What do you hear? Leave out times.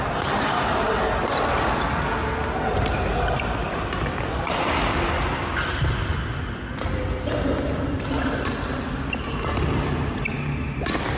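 Badminton rally.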